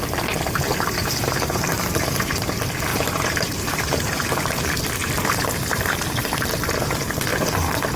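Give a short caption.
Pork intestines deep-frying in hot oil in a pan: a steady sizzle scattered with frequent sharp crackling pops.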